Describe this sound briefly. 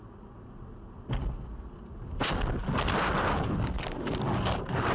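Steady vehicle and road noise.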